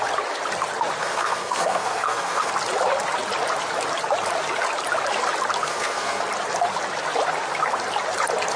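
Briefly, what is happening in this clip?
Steady trickling of a small stream, a continuous babble of running water dotted with many small splashes.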